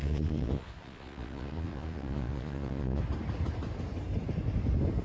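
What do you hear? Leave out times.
Double-stack intermodal freight train's well cars rolling past close by, a heavy rumble of wheels on rail that swells and dips as the cars go by.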